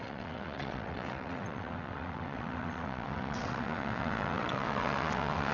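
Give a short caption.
Distant Norfolk Southern diesel locomotive leading an intermodal freight train on approach.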